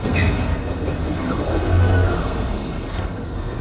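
Schindler 5500 traction elevator arriving and its car doors opening: a clunk near the start, then the door operator's motor rumbling with a whine that rises and falls in pitch as the doors slide open, over a steady cab hum.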